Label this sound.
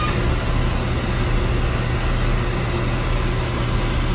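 hum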